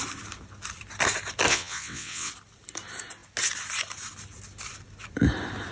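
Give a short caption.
Paper rustling and crinkling in irregular bursts as paper scraps and a paper cut-out are handled and shuffled on a cutting mat, with a few light taps.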